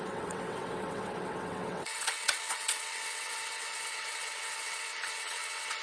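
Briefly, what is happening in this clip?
Marking knife scoring shoulder lines into a pine leg along a bevel gauge: a few short, sharp clicks and scrapes of the blade on the wood, spread out with pauses between them, over a steady background hiss.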